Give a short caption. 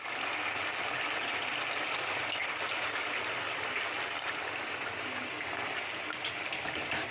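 Mutton curry simmering in a pan, its watery gravy bubbling and sizzling steadily with small crackles.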